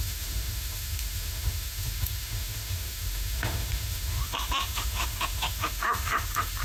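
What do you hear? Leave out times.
Fire burning.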